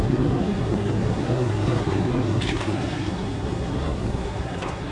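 Wind buffeting the microphone over a steady low rumble, with a couple of faint clicks about halfway through and near the end.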